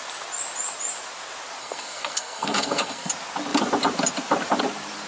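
A small bird gives four quick, high chirps about half a second in. From about halfway, a run of irregular clicks and crackles close to the microphone, louder than the chirps.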